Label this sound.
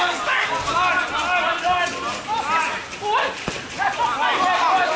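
voices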